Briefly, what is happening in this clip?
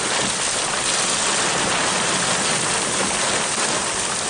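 Heavy rain falling steadily in a thunderstorm, a dense even hiss with only small swells in loudness.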